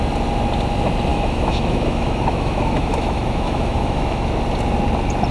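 Dual-sport motorcycle under way, with heavy wind noise on the microphone and a faint steady engine tone beneath it.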